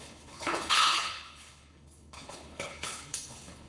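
Kitchen utensil sounds: a spoon scraping mayonnaise and avocado from a jar into a small glass bowl. The loudest scrape comes about a second in and fades over about a second, followed by a few light clicks.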